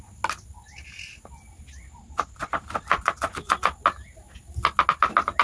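Large kitchen knife chopping garlic cloves on a wooden cutting board: a few single taps at first, then quick runs of chopping strokes, several a second, from about two seconds in.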